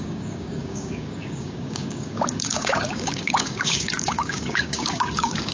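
Water splashing and trickling as a plastic toy animal is swished by hand in a tub of muddy water: quiet at first, then many small splashes and drips from about two seconds in.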